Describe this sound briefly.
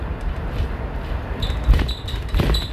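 Cabin noise from inside a moving road vehicle: a steady low rumble from the road, with rattles and creaks.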